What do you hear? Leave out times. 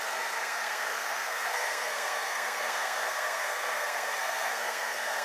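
Hand-held hair dryer: a few clicks.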